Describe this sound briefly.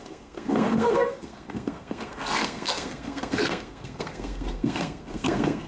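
A cardboard box handled on a wooden table: irregular rubbing and scraping of cardboard, with several knocks as it is set down and gripped.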